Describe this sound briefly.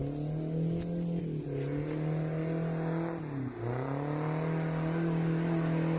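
Off-road vehicle engine revved hard and held at high revs while labouring in deep mud.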